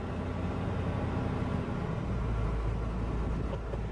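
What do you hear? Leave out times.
A motor vehicle engine running, a steady low rumble under a broad hiss.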